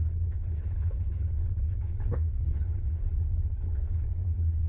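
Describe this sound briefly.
Steady low rumble of an off-road vehicle crawling up a rough, rocky mountain track.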